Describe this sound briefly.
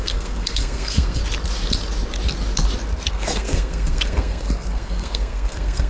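Close-miked eating: chewing and mouth sounds with fingers mixing soft khichuri on steel plates, giving many short scattered clicks, over a steady low hum.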